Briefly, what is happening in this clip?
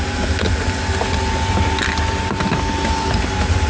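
Sharp plastic clicks and knocks as a pick tool pries at the sun-visor clip and headliner trim of a 2016 Toyota Camry, with two louder knocks late on, over a steady low hum.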